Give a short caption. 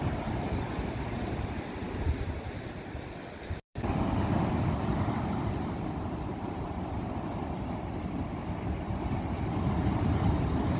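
Sea surf breaking and washing over boulders on a rocky shore: a steady, full rushing noise with a deep rumble underneath.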